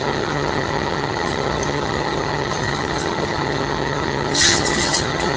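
Black plastic microphone-holder clips being handled: a few faint clicks, and a brief rustle about three-quarters of the way through, over a steady background hum.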